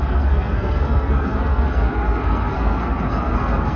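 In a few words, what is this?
crow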